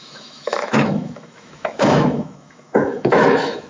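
Three knocks and clicks about a second apart, the last the loudest, from the electric motorcycle's ignition key switch being worked as the dashboard powers on.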